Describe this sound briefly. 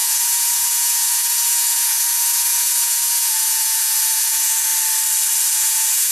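Vernon metal lathe running under power, turning a cut on a metal bar as the carriage feeds the tool toward the chuck: a steady machine hum and hiss.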